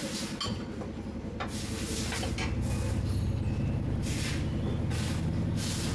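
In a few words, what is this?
machine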